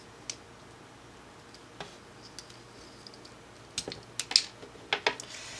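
Blue plastic universal cable stripper worked around a Cat5e network cable to cut and pull off the outer jacket: a few faint ticks at first, then a cluster of sharp clicks and short scrapes in the last two seconds.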